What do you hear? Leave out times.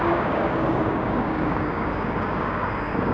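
Diesel semi trucks pulling dump trailers driving along the highway and pulling off into a gravel lot, engines running over tyre and traffic noise.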